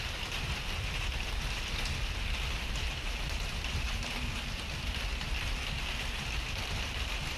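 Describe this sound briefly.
Steady rain falling: an even hiss of rain with scattered sharp drip clicks, over a continuous low rumble.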